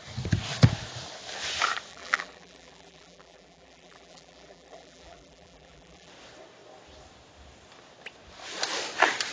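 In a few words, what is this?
bird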